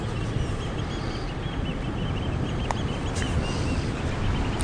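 Steady low rumble of wind and sea surf on a rocky shore, with a small bird twittering faintly for a few seconds and a few light clicks.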